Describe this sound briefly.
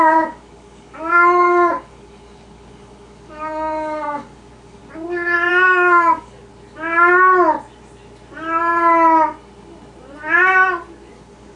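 Long-haired cat meowing over and over.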